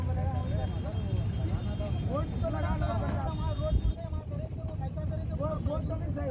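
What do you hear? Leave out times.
Men's voices talking over a steady low rumble of road traffic.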